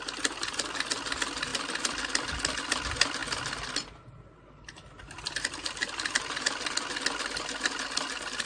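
Singer sewing machine stitching a curved neckline seam in two runs of rapid, even needle ticking, each about four seconds long with a short pause between. It then stops about a second before the end.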